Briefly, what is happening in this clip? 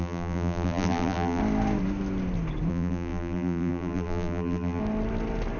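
Honda S2000 AP1's 2.0-litre VTEC four-cylinder engine, heard from inside the cabin, with a test pipe, Comptech cat-back exhaust and K&N intake, driven hard around a road course. Its pitch climbs under throttle and drops sharply several times through the gear changes and corners.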